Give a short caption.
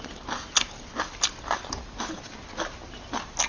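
Chewing and biting into a bánh xèo, a crispy rice-flour crepe, wrapped in fresh lettuce and herbs: many sharp, irregular crunches.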